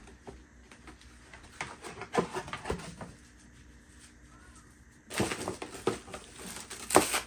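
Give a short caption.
Groceries being unpacked and put away by hand: a cardboard box opened and handled, packaging rustling and items knocking against shelves.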